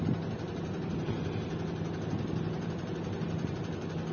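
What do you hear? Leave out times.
Diesel engine of a Putzmeister 49-5 truck-mounted concrete pump running steadily at idle, a low even hum that holds the same pitch.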